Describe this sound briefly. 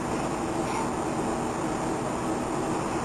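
Steady hum and hiss of running machinery, like an air conditioner, with no clear cutting sounds above it.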